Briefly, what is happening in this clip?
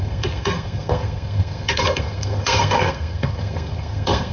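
Metal spoon and wooden spatula scraping and knocking irregularly against an aluminium pot as pieces of fish are gently turned over, with fish frying over low heat underneath.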